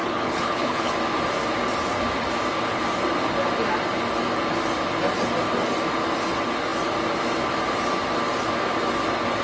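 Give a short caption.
Metal-cutting engine lathe running steadily while turning a fountain nozzle part.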